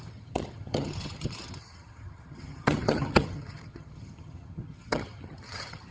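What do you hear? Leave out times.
Fireworks going off.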